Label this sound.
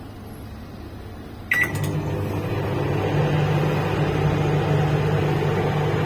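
microwave oven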